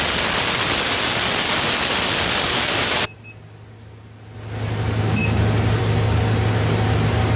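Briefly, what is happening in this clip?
Ultrasonic cleaner running a cleaning cycle.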